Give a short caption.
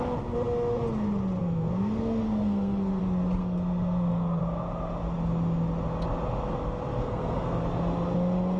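Lotus Elise SC's supercharged 1.8-litre Toyota four-cylinder engine under hard acceleration, heard from inside the cabin. The note climbs steadily through the revs and drops or jumps at a few gear changes and downshifts for corners.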